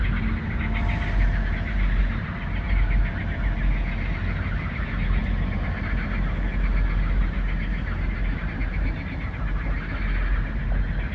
Moeras van Wiels, Luttrebruglaan, Vorst, Belgium - Frog chorus at night
Woodland park with some beautiful and very tall beech trees.